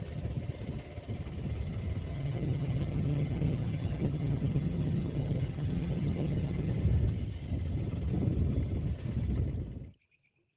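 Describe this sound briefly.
Motorcycle engine running while riding over a rough dirt track, with a low rumble and wind noise on the microphone.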